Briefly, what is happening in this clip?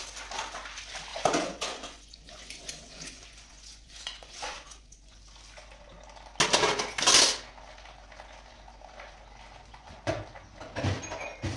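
Dishes being washed by hand at a sink: stainless steel bowls, a ladle, glasses and spoons clanking and clattering as they are set down on a steel tray.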